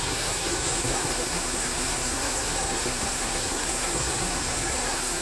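Steady machinery noise of a steel rolling mill's roller table and stands as a red-hot beam passes through: a low hum under an even hiss.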